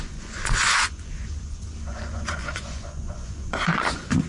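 Handling noises from a forklift tilt cylinder's steel gland and its seals being moved about on a cardboard-covered bench: a knock and a short scrape under a second in, then a quick cluster of clicks and rustles near the end.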